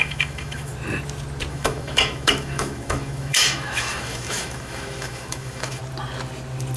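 Scattered light clicks and taps of hands working a timing belt tensioner pulley and belt on a Ducati engine, the sharpest about two and three and a half seconds in, over a steady low hum.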